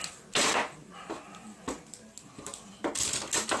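Plastic action figures being handled and knocked against a toy wrestling ring: one loud, sharp knock about half a second in, then a few light clicks and taps, and a quick clatter of handling near the end.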